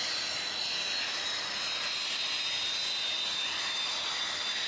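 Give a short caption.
Hawker Hunter jet engine running as the fighter moves along the runway: a steady roar with a high whine that slowly drops in pitch.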